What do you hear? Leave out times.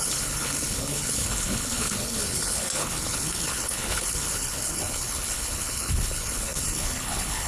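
String beans and moringa leaves sizzling in a wok over a wood fire while being stirred with a metal spatula: a steady hiss with a few sharp clicks.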